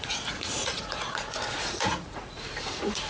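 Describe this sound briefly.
Spoons clicking and scraping against plates as several people eat, in many small irregular clicks.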